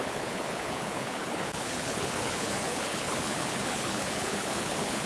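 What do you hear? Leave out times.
Steady rush of water from a rocky stream and waterfall, growing slowly louder.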